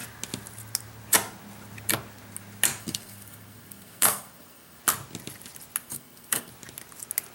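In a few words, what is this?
slime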